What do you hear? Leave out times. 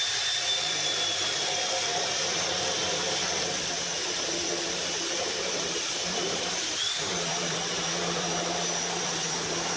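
Angle grinder fitted with a long spindle sanding drum running at full speed and sanding a wooden board, a steady high whine that sits a little lower in pitch while the drum is pressed into the wood.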